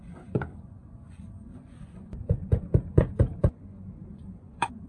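A fast run of about seven sharp knocks lasting just over a second, with a single sharper click near the end: a kitchen knife's tip being tapped and driven into the lid of a tin can to punch it open.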